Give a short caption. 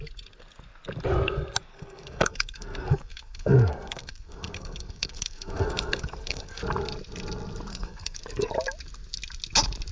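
Water sloshing and gurgling, with irregular splashes and knocks throughout.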